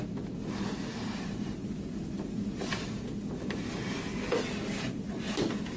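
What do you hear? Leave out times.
Star TSP654 thermal receipt printer's plastic paper cover being handled, opened and shut by hand: a series of sharp clicks and knocks.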